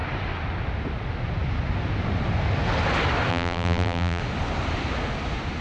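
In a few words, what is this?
jet airliner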